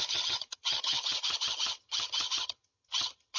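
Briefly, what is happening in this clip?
Airsoft rifle firing.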